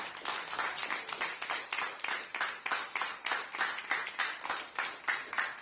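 Small audience applauding, the claps falling into a fairly even rhythm of about three to four a second.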